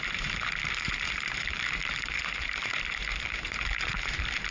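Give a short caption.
Skis running through fresh powder snow make an uneven, steady hiss, with wind rumbling on the microphone.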